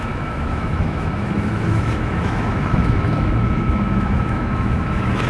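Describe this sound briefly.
Steady low rumble of outdoor urban background noise, with a faint constant high whine above it.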